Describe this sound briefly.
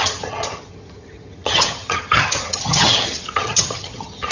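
A dog snapping and huffing at a toothbrush held to its muzzle: irregular clusters of short clicks and breathy bursts, four groups with brief silent gaps between them.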